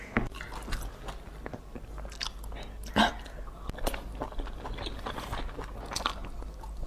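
A person biting into and chewing pan-fried Chinese chive pockets (jiucai hezi), with a run of short clicks and crackles from the mouth and one louder one about three seconds in.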